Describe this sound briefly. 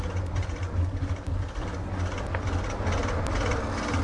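Steady low rumble of wind buffeting the microphone during an eBike ride, mixed with tyres rolling on asphalt.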